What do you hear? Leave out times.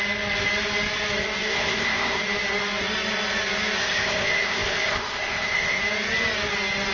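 Quadcopter drone's electric motors and propellers, heard through its own onboard camera: a steady buzzing hum of several tones that waver slightly in pitch as it hovers and drifts slowly.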